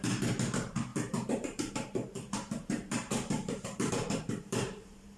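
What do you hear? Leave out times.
Hands patting and slapping ghee-coated feteer dough spread thin on a large round board. A few separate taps come first.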